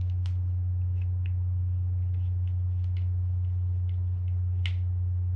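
Small, sharp metal clicks and ticks, scattered irregularly, as a mini screwdriver tip works at the metal bail assembly of a Shimano Baitrunner spinning reel while seeking a screw hole. A steady low hum runs underneath.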